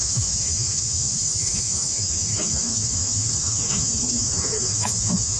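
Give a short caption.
Steady high-pitched drone of insects.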